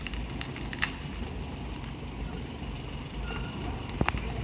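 Low rumble of wind buffeting the microphone, with scattered light clicks and a sharper tick about four seconds in.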